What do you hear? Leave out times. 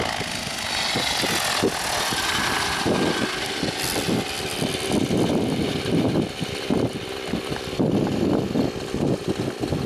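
Align 50 Hyper nitro glow engine of an Align T-Rex 600N RC helicopter running with its main rotor spinning, settling into an uneven, choppy idle.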